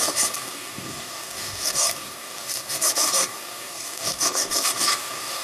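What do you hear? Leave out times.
Large cleaver chopping raw beef stomach on a wooden chopping block: irregular clusters of sharp knocks, with scraping between them.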